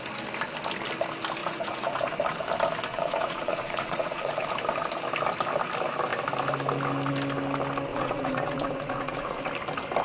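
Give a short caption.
Keurig single-serve coffee maker brewing, with gurgling and crackling hot water.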